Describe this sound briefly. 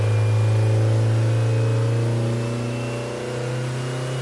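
Freshly built 1914cc Volkswagen air-cooled flat-four with dual Weber 44 IDF carburetors running on a test stand, holding a steady speed for most of the time.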